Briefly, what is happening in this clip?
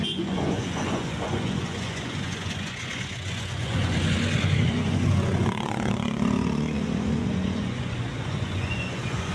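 Busy road traffic close by: trucks and cars passing with their engines running.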